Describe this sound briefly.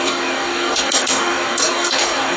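Computer mouse clicking: about a dozen short, sharp clicks scattered through, several in quick pairs like double-clicks, over a faint steady hum.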